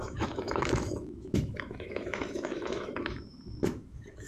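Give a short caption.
Hands crumbling and squeezing dry, dusty cement balls and loose cement powder in a bucket.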